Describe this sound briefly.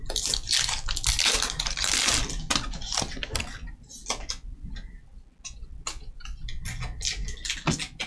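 Trading card pack wrappers being torn open and crinkled, with cards handled, in irregular rustling bursts.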